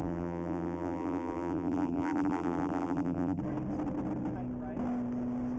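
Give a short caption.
Ferrari 458's 4.5-litre V8 heard from inside the cabin.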